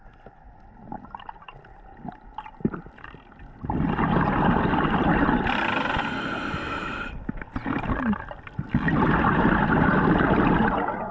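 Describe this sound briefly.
Scuba diver breathing through a regulator underwater.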